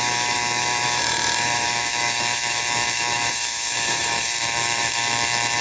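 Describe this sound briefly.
An 80cc Wildcat PK80 two-stroke motorized-bicycle engine running under way at a steady, high buzz.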